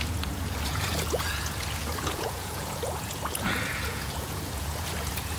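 Lagoon water splashing and trickling as a large carp is lifted and handled in the shallows, over a steady low hum.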